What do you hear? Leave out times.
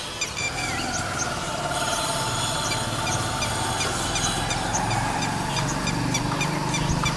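Small birds chirping: many short, high calls repeating throughout.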